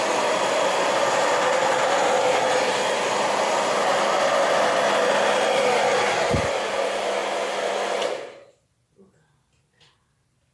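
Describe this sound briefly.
Hand-held hair dryer running: a steady rush of air over a motor hum, its loudness swelling and easing a little as it is moved about.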